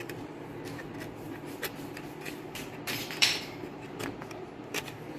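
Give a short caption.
Scattered light clicks and scrapes of small parts being handled.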